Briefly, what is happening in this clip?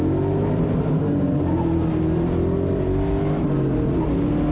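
Drift car engine heard from inside the cabin on a drift run. The revs sweep up and down over and over as the throttle is worked, under tyre squeal.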